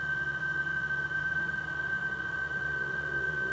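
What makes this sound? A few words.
milling machine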